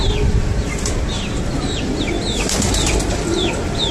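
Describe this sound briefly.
Siraji pigeon flapping its wings as it flutters up off the concrete floor toward its loft, with many short, high, falling bird chirps repeating throughout.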